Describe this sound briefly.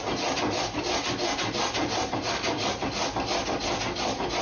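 A carrot being grated by hand on a metal grater.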